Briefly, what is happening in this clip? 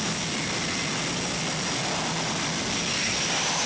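F/A-18 jet engines running loud on a carrier flight deck.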